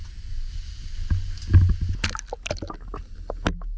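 Muffled low rumble with a run of sharp knocks and clicks through the second half: handling noise on a camera being moved over the ice and lowered into the water.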